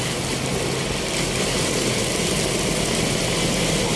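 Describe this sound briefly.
Street traffic: a continuous mix of vehicle engines running, with no break.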